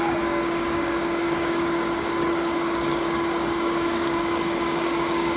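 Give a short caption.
Irrigation water pump running with a steady one-pitch hum over an even hiss of flowing water.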